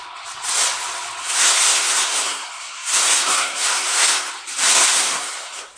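Plastic grocery bag crinkling, dabbed against the ceiling again and again to stipple texture into fresh spackle, in irregular rustling pulses about once a second.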